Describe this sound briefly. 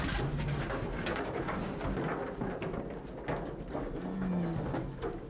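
Crowd of men shouting and calling out around carbide-fired milk churns, just after a shot. Scattered sharp bangs and knocks run through it, from other carbide churns going off and the metal churns being handled.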